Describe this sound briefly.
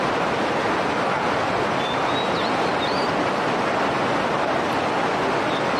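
Steady outdoor background rush.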